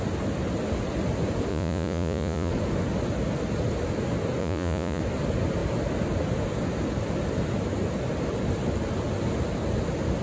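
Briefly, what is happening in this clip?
Steady rushing of whitewater: a large river pouring through a boulder rapid, a constant deep noise with no breaks.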